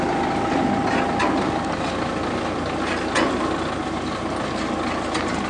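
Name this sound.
tractor seeder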